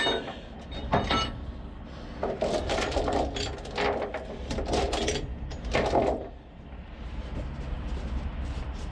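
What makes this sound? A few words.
chain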